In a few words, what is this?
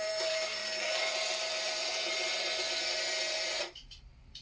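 electric motor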